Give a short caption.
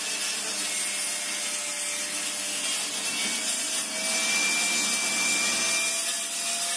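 Table saw running with a steady whine from its spinning blade while a crosscut sled carrying a clamped wooden workpiece is pushed through the cut, the pitch sagging slightly under load.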